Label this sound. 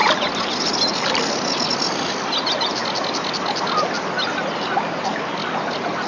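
birds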